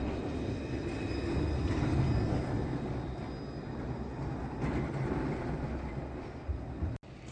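Tram running on street rails: a steady low rumble of wheels on track with a faint steady high whine on top. It cuts off abruptly near the end, then quieter sound follows.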